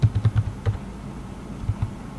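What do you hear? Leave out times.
Typing on a computer keyboard: two runs of quick keystrokes.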